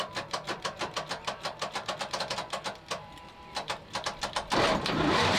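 Semi truck's diesel engine cranking on a failing starter, with an even chugging of about five strokes a second and a short lull about two and a half seconds in. It then catches and starts running about four and a half seconds in.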